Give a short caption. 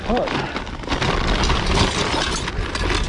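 Junk items being handled and moved about: repeated knocks, clatters and rustles.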